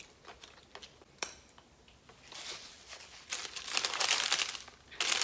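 Paper napkin crinkling and rustling as it is handled and wiped over the hands. A few light taps come first, and the crinkling starts about halfway through, getting louder toward the end.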